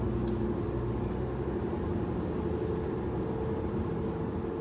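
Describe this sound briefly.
Steady road noise inside a car's cabin while driving at highway speed: a constant low rumble of tyres and engine with a steady hum.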